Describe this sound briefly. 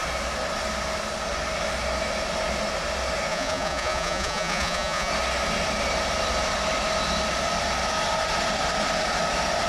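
DB Class 101 electric locomotive heard from the coach behind it while running: the whine of its ABB Micas-S GTO traction inverter over the steady rumble of wheels on rail.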